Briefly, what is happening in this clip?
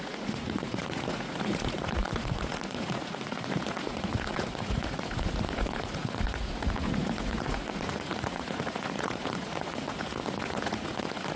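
Steady rain falling, with many separate drops ticking close by.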